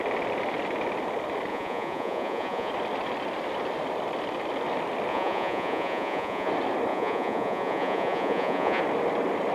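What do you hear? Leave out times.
Bakery conveyors and dough-handling machinery running: a steady mechanical clatter with a faint hum and occasional sharp clicks.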